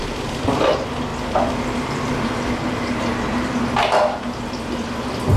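Lamb chops sizzling in olive oil in a frying pan, with a few short knocks and clatters of pans and a cabinet door about a half, one and a half and three and a half seconds in.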